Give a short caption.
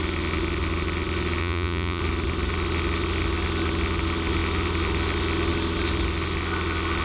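Cessna 172M's four-cylinder Lycoming engine and propeller running steadily in flight, a constant drone that neither rises nor falls.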